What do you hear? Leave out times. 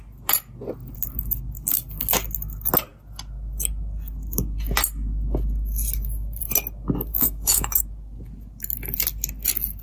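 Broken glass back panel of an iPhone 12 Pro Max being pried off with a thin metal blade, the shards clicking and clinking against the tool, the phone and the wooden table in a string of irregular sharp taps.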